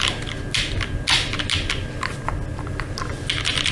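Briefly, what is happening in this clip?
Typing test on an Ozma60, a top-mount aluminium 60% mechanical keyboard fitted with GMK white-on-black keycaps: runs of fast key clacks broken by short pauses.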